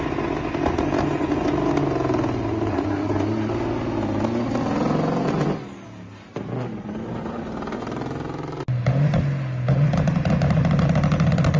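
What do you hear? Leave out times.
Diesel semi truck's engine at full throttle under hard acceleration. The pitch climbs and drops as it goes through the gears, in several separate runs that start and stop abruptly.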